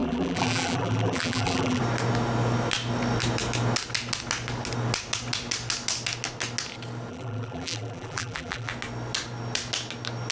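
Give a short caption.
Clear plastic chocolate mould tapped repeatedly on the counter, knocking the poured white chocolate flat and bringing up air bubbles.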